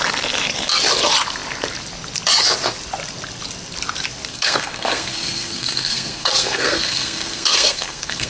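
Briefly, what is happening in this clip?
Metal ladle scraping and clinking against a wok as chicken pieces are stirred in a sizzling chilli sauce.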